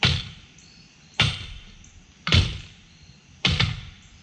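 Four hammer blows on a steel T-bar threaded into a well's pitless fitting, about one a second, each a sharp metallic clank with a brief ring. The pitless fitting is stuck and is being beaten to knock it loose.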